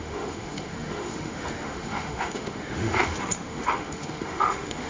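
Bernese Mountain Dogs at play, making a series of short play vocalizations, most of them in a quick run in the second half.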